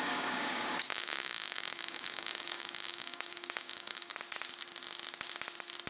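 MIG welder arc on thin steel sheet, crackling irregularly with many sharp pops; it starts about half a second in and cuts off just before the end. The welder is deliberately set too cold, at too low a voltage, and the uneven, spattering crackle is typical of a cold weld.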